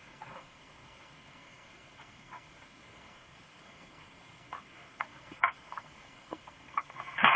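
Scattered small clicks and taps of objects being handled close to a camera lying face down, growing busier in the last few seconds and ending in a loud burst of handling noise.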